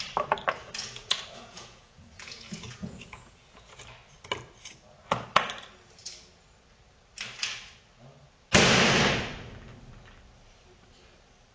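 Clicks, taps and knocks of a small replica naval cannon and tools being handled on a wooden bench. About eight and a half seconds in, a sudden loud bang with a noisy tail that fades over about a second.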